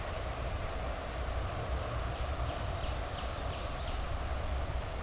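Blackburnian warbler singing twice: very high, thin songs, each a few slurred notes ending in a quick run of four notes.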